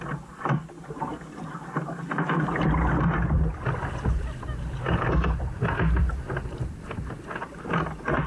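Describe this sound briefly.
Kayak paddle strokes: the blades dipping and splashing in calm sea water at an uneven pace.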